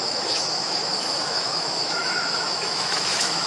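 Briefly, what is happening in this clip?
Steady high-pitched drone of an insect chorus, with scattered light clicks and rustles.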